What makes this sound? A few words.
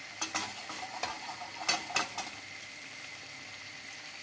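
frying pan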